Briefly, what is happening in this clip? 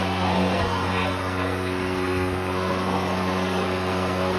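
Ryobi 40-volt brushless cordless lawn mower's motor and 20-inch blade spinning up with a rising whine.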